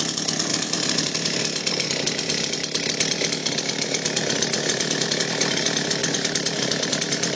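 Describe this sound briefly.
Husqvarna 55 Rancher two-stroke chainsaw engine running.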